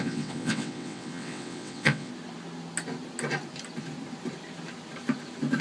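Scattered light clicks and taps of plastic Lego bricks being handled and pressed onto a Lego model, the sharpest about one and a half seconds in.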